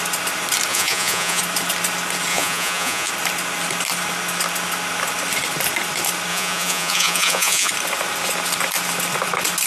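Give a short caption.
Scattered light clicks and clinks of marble subway tiles and plastic tile spacers being set by hand, over a steady low hum.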